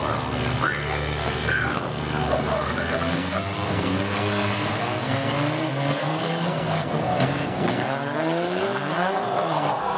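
Several demolition-derby stock cars' engines revving hard as the heat gets under way, their pitch climbing and dropping over one another, with a few sharp knocks of cars hitting about seven to eight seconds in.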